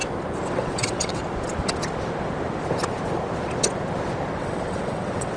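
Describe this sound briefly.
Hand tools and a brass fitting being handled.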